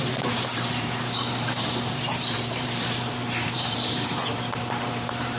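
Hoofbeats of a horse moving over soft dirt arena footing: muffled, regular scuffs about every two-thirds of a second, with a few sharper clicks.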